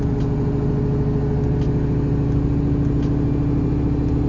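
Diesel engine of a 1998 Tadano Faun ATF 70-4 all-terrain crane running steadily, heard from inside the driver's cab as a steady hum with a few faint ticks.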